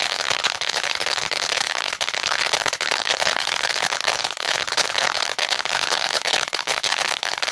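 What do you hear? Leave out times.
Twilight Fright ground fountain firework spraying sparks: a steady loud hiss packed with fast crackling pops.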